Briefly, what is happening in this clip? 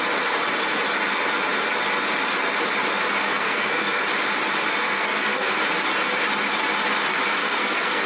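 Cordless drill driving a Malt Muncher grain mill, its rollers crushing malt grain fed from the hopper: a steady motor whine over the dense rattle of grain going through.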